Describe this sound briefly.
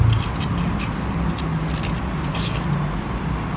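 Scissors snipping through thin craft paper as a small beak shape is cut out, over a steady low hum.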